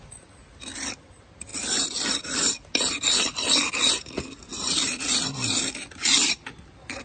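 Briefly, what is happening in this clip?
Steel trowel scraping along the fresh mortar joints of a concrete block wall, cleaning off the excess mortar in runs of quick strokes.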